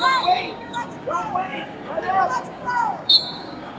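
Shouting and calls echoing around a large hall, then a short, sharp referee's whistle blast a little over three seconds in that restarts the wrestling bout.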